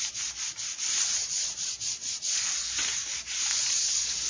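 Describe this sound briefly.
Clothes iron sliding back and forth over a sheet of paper laid on EVA craft foam, a steady papery rubbing hiss as the foam is heated.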